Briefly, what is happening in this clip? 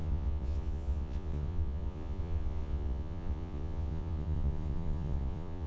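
Steady road and engine rumble heard from inside a car's cabin while driving on a rain-wet road.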